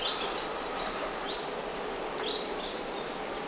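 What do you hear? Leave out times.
Birds chirping: many short, high chirps scattered throughout, over a steady low background hum.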